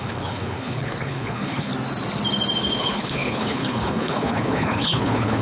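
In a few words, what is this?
sprinkler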